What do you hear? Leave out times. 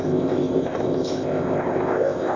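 An F-35A Lightning II's single Pratt & Whitney F135 afterburning turbofan heard in flight.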